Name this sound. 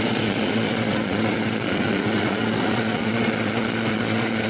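machinery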